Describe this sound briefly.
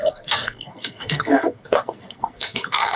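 Close-miked eating: crunching and chewing of crispy fried fish, rice and shredded mango salad, with many sharp wet mouth clicks.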